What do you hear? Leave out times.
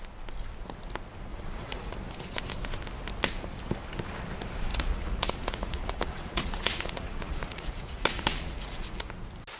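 Wood campfire crackling and popping, with many sharp snaps at irregular intervals.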